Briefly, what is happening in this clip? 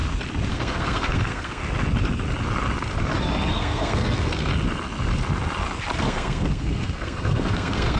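Mountain bike rolling fast down a dirt singletrack: steady tyre rumble, rattling of the bike and wind noise on the handlebar-mounted microphone.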